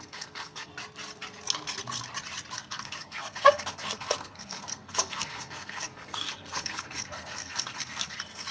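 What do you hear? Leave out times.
Cake batter of egg yolk, sugar and rice flour being mixed by hand in a bowl: rapid, even stirring strokes with a scraping click.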